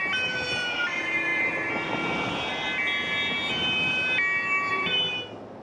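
German police two-tone siren (Martinshorn) on a police van, alternating between a high and a low pitch about once a second. It stops abruptly about five seconds in, leaving a low hum of street noise.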